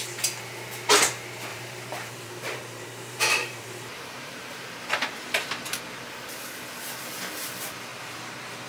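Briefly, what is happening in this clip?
Kitchen utensils and dishes clinking and knocking: a scattering of sharp taps.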